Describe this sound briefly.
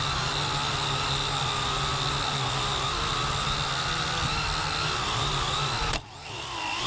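Quadcopter drone's electric motors and propellers whining steadily, heard close up from the drone's own camera.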